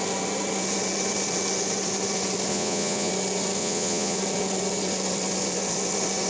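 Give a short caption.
Homemade bottle vacuum cleaner's 775 DC motor and fan running steadily.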